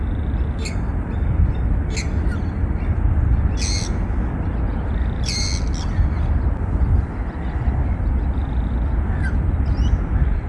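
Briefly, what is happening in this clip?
Wild birds calling.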